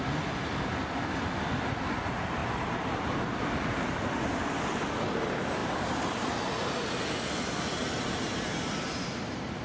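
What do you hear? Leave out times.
Steady city road traffic: cars and buses driving past on a multi-lane road.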